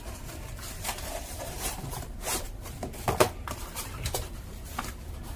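Cardboard boxes being handled: a small product box taken out of a cardboard shipping carton and turned over in the hands, a series of short cardboard scrapes and taps, the loudest about three seconds in.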